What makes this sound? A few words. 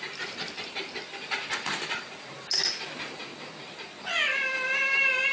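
pet cry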